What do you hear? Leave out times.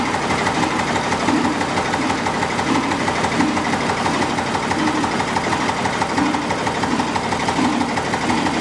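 Ruston horizontal stationary engine running slowly, its big flywheel turning.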